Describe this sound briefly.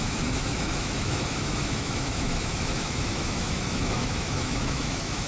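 A waterfall pouring down a narrow rock gorge: a steady, unbroken rush of falling water.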